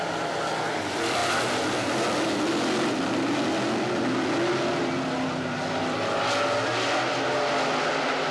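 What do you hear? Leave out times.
A pack of dirt-track Sportsman race cars running at race pace, their V8 engines rising and falling in pitch as they go through the turns.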